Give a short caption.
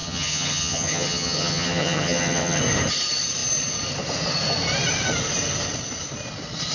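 MARC commuter train of double-deck coaches rolling past at close range, its wheels squealing high-pitched over the rumble of the cars.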